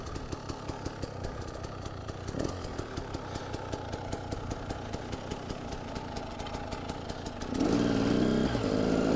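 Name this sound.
motorcycle engine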